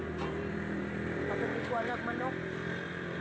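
An engine running steadily, with voices talking briefly about halfway through.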